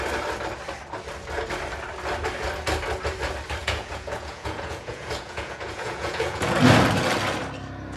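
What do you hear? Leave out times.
A machine with a motor running steadily.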